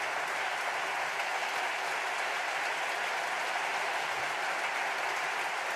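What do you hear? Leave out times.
Audience applauding, a steady and sustained round of clapping that does not let up.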